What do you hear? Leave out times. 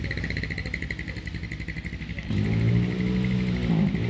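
Honda GL100 motorcycle with a bored- and stroked-up single-cylinder four-stroke engine riding toward the listener under throttle.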